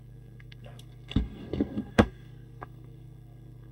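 Steady low electrical hum, with two sharp clicks about one and a half seconds in and just after two seconds, and a short spoken word between them.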